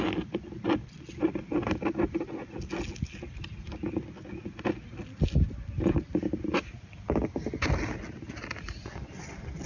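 Dry mud of a mud dauber nest crumbling and scraping under the fingers, with small crackles and bits of dirt pattering onto a hard surface. There are two louder knocks, one a little past halfway and one about three-quarters of the way in.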